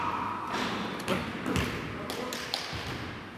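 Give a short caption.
Scattered thuds and knocks on a wooden gymnasium floor, footsteps and court impacts picked up close by a camera resting on the floor, echoing in the large hall.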